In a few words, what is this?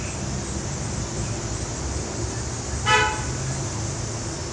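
car horn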